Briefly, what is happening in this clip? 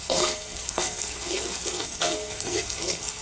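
Metal spatula stirring sliced shallots and garlic frying in oil in a wok, over a steady sizzle. The spatula knocks and scrapes the wok irregularly, each knock ringing briefly.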